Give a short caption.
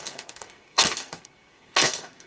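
Ares Amoeba airsoft electric gun fitted with a 3D-printed air nozzle, firing about thirty single shots through a chronograph.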